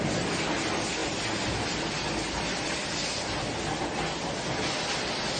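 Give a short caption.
High-velocity pet grooming dryer blowing air through its hose onto a wet dog's coat.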